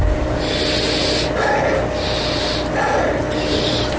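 A man sniffing a glass of hazy double IPA to take in its aroma: two long, faint sniffs through the nose about two seconds apart, each followed by a short breath out.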